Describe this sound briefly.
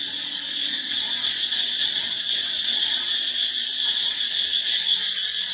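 A steady, high-pitched chorus of insects buzzing in the forest.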